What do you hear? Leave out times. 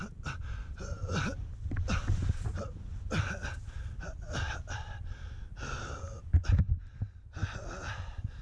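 A winded person gasping and wheezing for breath in a rapid, ragged series, knocked breathless by a hard fall. Wind rumbles on the helmet camera's microphone underneath.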